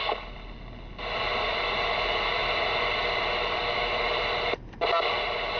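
Static and hiss from a Galaxy DX 47HP CB radio's speaker between transmissions. The hiss comes up about a second in and holds steady with faint steady tones under it, then breaks off briefly near the end with a click.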